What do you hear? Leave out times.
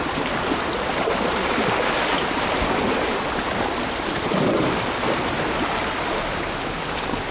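Small sea waves washing in and splashing against a rocky shoreline, with a steady wash of surf.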